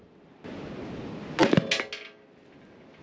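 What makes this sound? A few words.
gunshot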